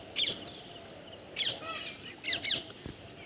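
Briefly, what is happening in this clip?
Birds calling.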